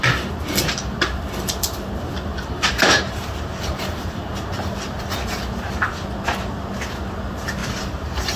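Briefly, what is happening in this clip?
Light handling noises from a pastry roller and a foam board being worked on a plastic-covered work table: faint clicks and rubbing.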